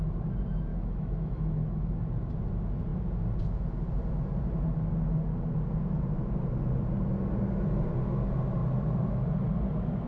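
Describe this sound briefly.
Steady low engine drone of a moving vehicle, an unbroken hum with no change in pitch or level.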